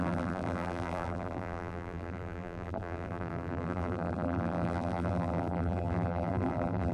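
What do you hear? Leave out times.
SUV engine revving in three surges as the spinning wheels churn through deep muddy water, the vehicle stuck and struggling to move.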